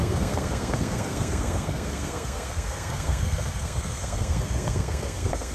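Sea surf washing over shoreline rocks, with wind buffeting the microphone in a steady low rumble that swells and eases.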